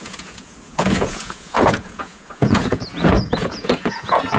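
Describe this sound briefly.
Clunks, knocks and clatter of camping gear and plastic containers being handled and loaded into a pickup truck bed, with door-like thunks.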